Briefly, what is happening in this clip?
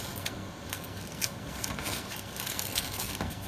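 Aluminium foil crinkling and crumpling as hands fold and press it closed around a fish on a plate.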